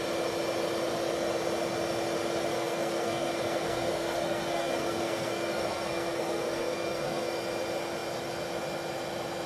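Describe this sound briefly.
Bee vacuum running.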